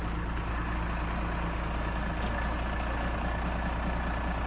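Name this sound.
tractor engine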